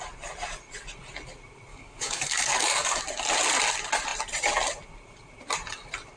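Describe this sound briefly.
Paper fast-food packaging rustling and being handled in bursts.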